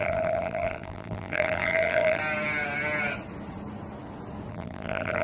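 Sheep bleating: three drawn-out bleats, the middle one the loudest and longest, with a few low thumps underneath.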